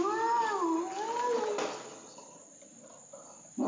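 A long, wavering voice-like call that rises and falls in pitch, ending a little under two seconds in. It is followed by a short knock and, near the end, a thump.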